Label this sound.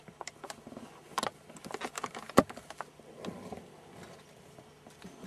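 camera handling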